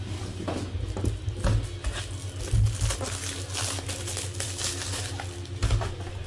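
Trading cards and crinkly plastic packaging being handled, with a few light knocks on the table, over a steady low hum.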